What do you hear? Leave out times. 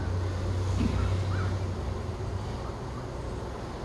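Honeybees humming steadily around an open hive as its frames are worked.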